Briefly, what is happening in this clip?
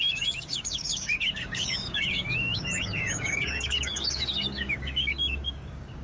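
Several orange-headed thrushes singing at once: dense, overlapping, fast-changing whistled and trilled phrases in a continuous chorus.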